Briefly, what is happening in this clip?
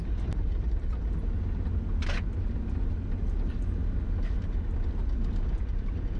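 Nissan Patrol Y60 driving off-road: a steady low engine and drivetrain rumble, with three brief sharp knocks or creaks spread through it.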